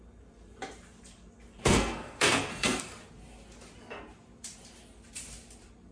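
Metal kitchenware clattering: a loud clunk about one and a half seconds in, then two more clanks close behind, as a metal sheet pan of roasted broccolini is taken from the oven and set down. Lighter clicks of tongs against the pan follow.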